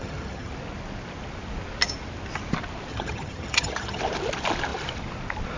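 Hooked rainbow trout splashing and swirling at the surface close to the bank as it is played on a fly rod, with two sharp clicks, about one and a half and three and a half seconds in.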